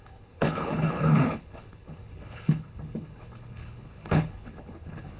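Hands handling objects: a sudden scraping rustle lasting about a second, then a light click and a sharp knock.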